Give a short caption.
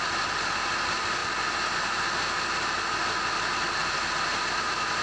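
Marine diesel engines running steadily in a ship's engine room: a loud, unchanging machinery din with a constant high hum over it.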